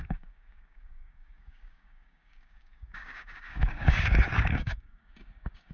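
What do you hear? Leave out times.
Husqvarna 125 two-stroke motocross bike being ridden on a dirt track.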